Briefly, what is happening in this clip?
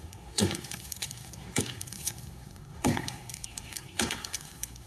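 Axe chopping into a downed pine limb.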